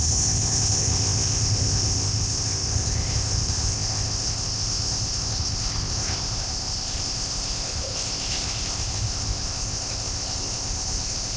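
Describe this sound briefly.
Steady high-pitched insect chorus from the surrounding trees: a continuous shrill drone with no breaks, over a low steady rumble of outdoor ambience.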